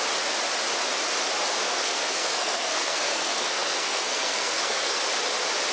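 Dense artificial rain from a rain room's ceiling pouring onto a grated floor: a steady, even rush of falling water.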